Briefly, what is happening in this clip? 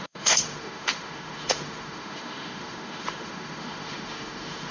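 Sharp slaps and knocks of hands striking and catching a drill rifle during exhibition rifle spinning.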